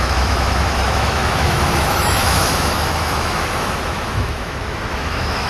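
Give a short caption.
Steady low engine and road rumble inside a moving bus, with a few light rattles and clicks now and then.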